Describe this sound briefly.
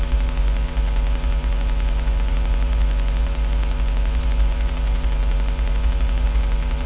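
Steady electrical mains hum with faint hiss, a stack of unchanging tones and nothing else standing out.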